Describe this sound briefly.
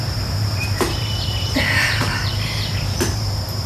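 Steady high-pitched insect drone over a constant low hum, with a few soft knocks and a short breathy rustle from a person exercising on a floor mat.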